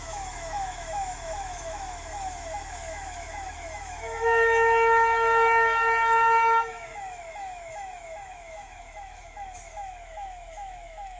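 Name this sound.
train horn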